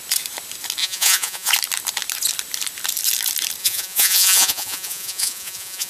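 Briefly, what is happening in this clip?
Foil wrapper of a Topps baseball card pack crinkling and tearing as it is ripped open by hand. It comes in crackly bursts.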